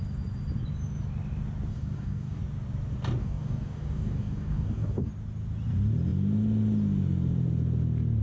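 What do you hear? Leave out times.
Mitsubishi Eclipse's swapped 3.8-litre 6G75 V6, running through Road Race Engineering headers, a custom Y-pipe and an Invidia exhaust, idles steadily.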